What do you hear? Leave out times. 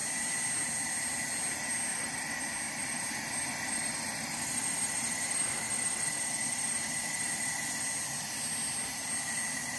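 Small homemade jet turbine on a jet sled running steadily.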